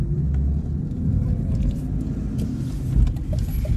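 Car driving, heard from inside the cabin: steady low engine and road rumble. A light, regular ticking starts near the end.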